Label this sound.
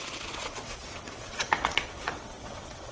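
crinkling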